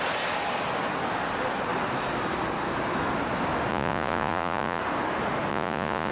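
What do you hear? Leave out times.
Busy city street traffic: a loud, steady wash of engines and road noise, with no single vehicle standing out.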